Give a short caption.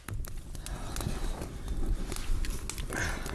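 Dry-grass tinder bundle catching and burning, crackling with sharp, irregular pops over a low rumble.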